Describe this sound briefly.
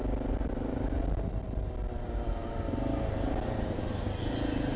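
Motorcycle engine running while riding through city traffic, its pitch shifting as the bike speeds up and slows.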